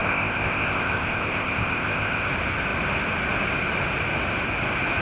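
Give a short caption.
Upper Falls of the Yellowstone River, the swollen river pouring over the 109-foot drop: a loud, steady rush of falling water.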